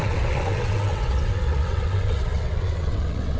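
Motorcycle engine running steadily while riding, a loud low hum under a constant rush of noise.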